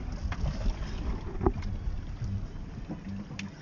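Wind buffeting the microphone on an open boat, a low rumble that eases off near the end, with a few light clicks.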